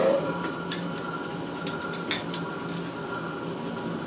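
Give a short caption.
Litton Autolathe glass lathe.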